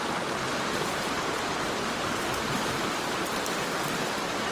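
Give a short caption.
Steady rush of water.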